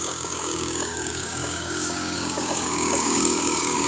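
An engine-driven machine running steadily, a continuous mechanical drone that grows a little louder about three seconds in.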